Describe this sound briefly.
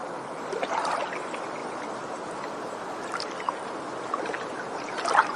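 Beach ambience.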